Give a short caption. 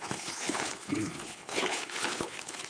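A Priority Mail package being slit and torn open with a pocket knife and its paper wrapping crumpled and rustled, in bouts of crinkling and tearing with short pauses.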